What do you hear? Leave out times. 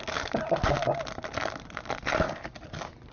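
A foil 2016 Panini Phoenix football card pack being torn open and crinkled in the hands: a dense crackle.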